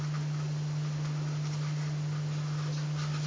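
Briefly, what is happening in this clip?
A steady, low electrical hum, one unchanging tone, over faint hiss.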